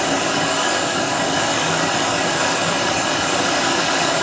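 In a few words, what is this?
gas torch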